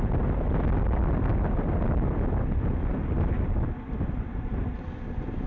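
Heavy wind buffeting on the microphone of a camera mounted on a moving road bicycle, mixed with road and tyre rumble. It eases somewhat about three and a half seconds in.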